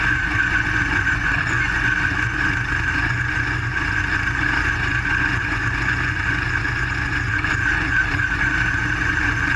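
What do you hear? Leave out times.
Baja SAE off-road buggy's single-cylinder Briggs & Stratton engine running steadily under throttle, heard close up from a camera mounted on the car.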